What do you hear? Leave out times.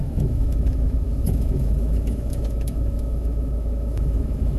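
Car cabin noise while driving slowly in traffic.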